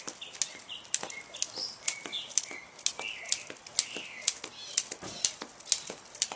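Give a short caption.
Jump rope skipping on a concrete sidewalk.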